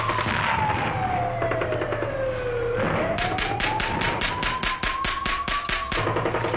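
An emergency siren wailing, its pitch falling slowly and then rising again. About three seconds in, a burst of rapid automatic gunfire joins it, roughly six shots a second, and stops about three seconds later.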